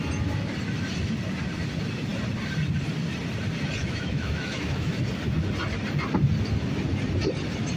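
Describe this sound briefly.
Freight wagons of a passing train running by on the rails.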